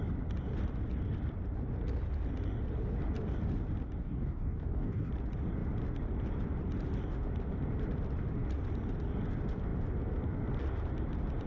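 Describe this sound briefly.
Wind buffeting and road rumble picked up by a GoPro action camera's microphone on a moving road bike, a loud steady roar with scattered small knocks from road vibration.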